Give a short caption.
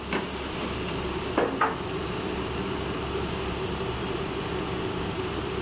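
A metal ladle scrapes and knocks in a kadhai as chicken cooks and sizzles over a steady hum.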